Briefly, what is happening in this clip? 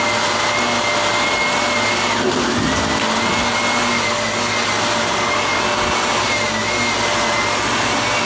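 Upright bagless vacuum cleaner running steadily on carpet: a constant motor whine under the rush of air, the hiss swelling a few times as it is pushed along.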